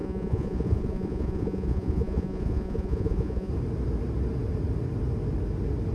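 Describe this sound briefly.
Steady low rumble inside the cabin of an Airbus A220-300 in flight: airflow over the fuselage and the Pratt & Whitney PW1500G geared turbofan engines running.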